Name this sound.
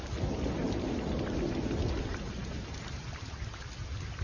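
rain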